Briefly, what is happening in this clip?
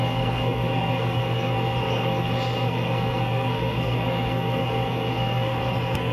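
Egg incubator running with a steady mechanical hum: a low drone with several constant higher tones over it.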